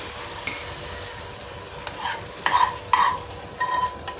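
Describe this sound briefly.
Spoon scraping fried onions and hot melted yellow butter out of a frying pan into a pot of soup, over a steady soft sizzle as the hot butter meets the soup.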